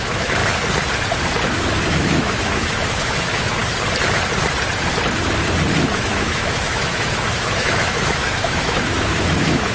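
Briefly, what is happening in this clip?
Shallow stream water running over rock, a steady rushing hiss.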